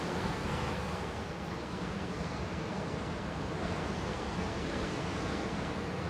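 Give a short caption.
Steady rush of wind and breaking surf.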